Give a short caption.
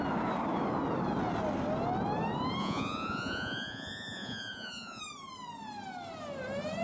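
Fiat Ducato ambulance siren on a slow wail.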